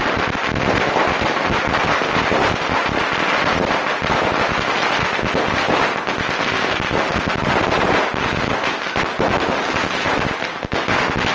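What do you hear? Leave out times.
Aerial fireworks going off overhead.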